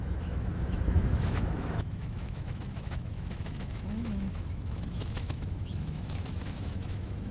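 Clear plastic bag rustling and crinkling close to the microphone as food is shaken out of it onto a pile on the ground, over a steady low rumble.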